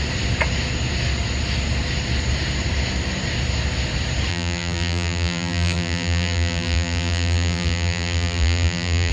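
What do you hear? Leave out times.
Steady hiss with a low hum from running aquarium equipment, broken by three faint clicks.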